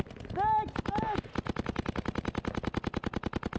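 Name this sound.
paintball marker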